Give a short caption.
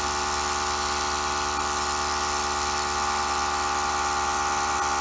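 Airbrush compressor running steadily with a hum, under the hiss of air from a gravity-feed airbrush spraying acrylic paint.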